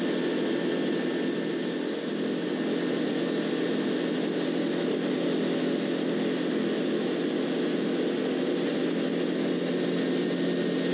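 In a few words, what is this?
aircraft engine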